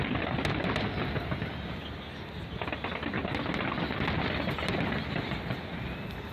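Large fireworks display: a dense run of bangs and crackling that eases off briefly about one and a half seconds in, then picks up again.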